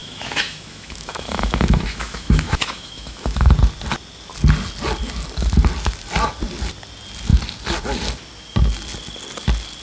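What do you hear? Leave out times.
Bread dough being worked by hand on a silicone mat: irregular soft thumps and slaps as it is pressed, cut into pieces with a plastic dough scraper and rounded.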